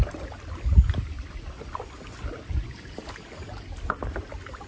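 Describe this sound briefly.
Hands splashing and sloshing in shallow stream water, with irregular knocks of stone on stone as rocks and waterweed are piled up to dam the stream.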